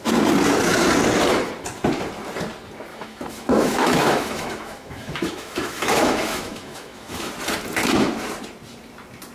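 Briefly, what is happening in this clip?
A present being unwrapped: four bursts of tearing and rustling packaging.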